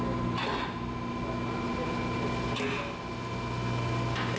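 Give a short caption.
Car lift raising a car.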